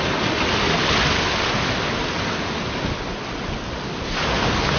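Sea surf breaking and washing up the beach, with a fresh wave surging in near the end. Wind rumbles on the microphone underneath.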